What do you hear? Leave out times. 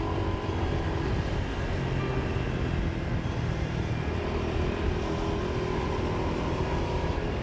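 A motor vehicle's engine running steadily.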